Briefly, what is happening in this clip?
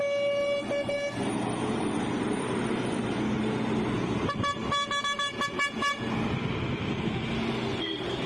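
Heavy diesel lorry engine running steadily under load.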